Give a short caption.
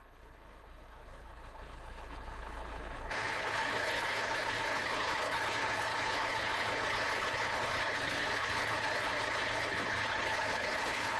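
Citroen C5 engine idling while its Hydractive suspension is exercised after a ram replacement.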